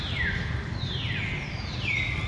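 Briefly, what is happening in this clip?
Newborn macaque crying: a run of short, high-pitched calls, each sliding down in pitch, coming in clusters of two or three, over a faint steady outdoor hum.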